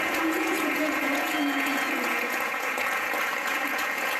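Audience applauding in a concert hall, with voices calling out among the clapping.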